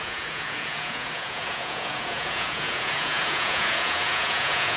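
Model trains running on the layout's track: the steady whirr and rush of the locomotive motors and wheels, swelling slightly in the second half.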